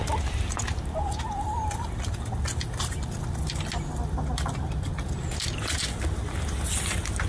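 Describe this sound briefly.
Hens clucking softly now and then, with scattered sharp clicks over a low steady rumble.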